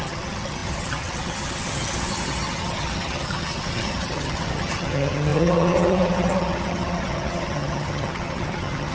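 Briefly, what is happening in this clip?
Street traffic on a rain-wet city road.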